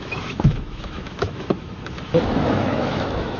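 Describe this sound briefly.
Scattered knocks, clicks and rustles as a man climbs out of a pickup truck.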